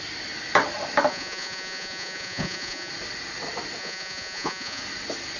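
Steady hiss from a saucepan of butter melting on a gas hob, with a few faint ticks and taps.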